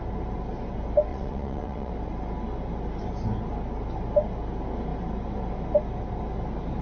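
Car interior road noise: a steady low rumble of engine and tyres, with a short beep roughly every two seconds.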